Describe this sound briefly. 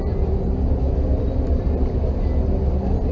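Catamaran's engine running at a steady pitch, with water rushing beneath the hulls.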